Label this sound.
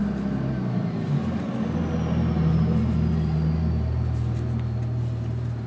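motor hum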